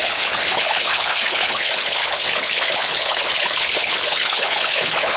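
A small stream of water trickling steadily over and under rocks at the foot of a cliff.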